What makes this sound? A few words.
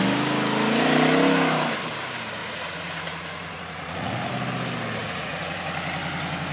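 car engine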